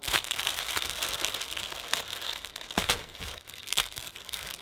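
Clear plastic shipping cover crinkling and rustling as it is pulled off a motorcycle in its crate. The crinkling starts about a third of a second in and goes on with many sharp crackles.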